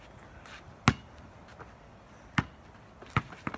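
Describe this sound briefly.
Basketball bouncing on a concrete driveway: single sharp bounces at irregular intervals.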